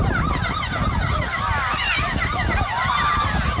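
Several emergency sirens sound together in a fast, repeating rise-and-fall yelp, overlapping at different rates, over a loud low rumble.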